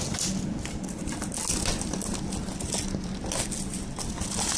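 Plastic shrink-wrap on a Blu-ray case being cut and pulled off, crinkling and crackling irregularly.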